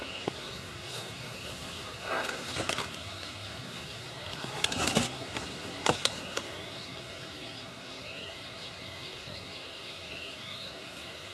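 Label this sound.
bird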